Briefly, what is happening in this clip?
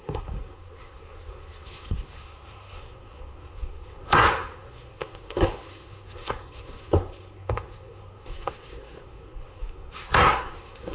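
Metal tire spoons and plastic rim shields clacking and knocking against a scooter wheel rim and the wooden workbench as the tire's bead is pried off by hand. The knocks are sharp and scattered.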